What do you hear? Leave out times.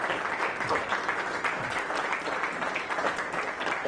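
Audience applauding, many hands clapping.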